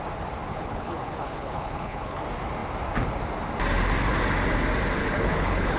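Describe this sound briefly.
Vintage coach engines running as the coaches pull slowly past, over a steady background of street and crowd noise.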